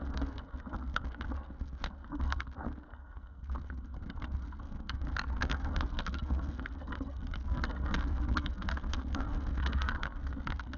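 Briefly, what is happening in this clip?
Mountain bike riding over a rough, stony dirt trail: a steady wind rumble on the microphone with constant rattling and knocks from the bike jolting over stones and roots.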